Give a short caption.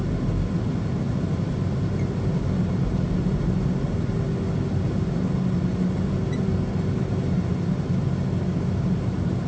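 Towbarless aircraft tug's engine running steadily under load as it moves a Boeing 787-10 held by the nosewheel, heard from inside the tug's cab.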